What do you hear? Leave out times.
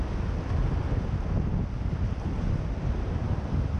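Whitewater rapid rushing and splashing around a kayak, with a low rumble of wind on the microphone.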